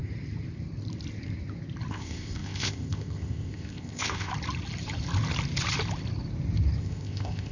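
Water splashing and dripping as a cast net is hauled up out of waist-deep water, with two louder splashes a little after the middle. A steady low rumble runs underneath.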